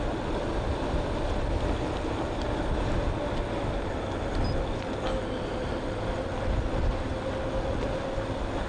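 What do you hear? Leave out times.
Electric bike motor whining while riding.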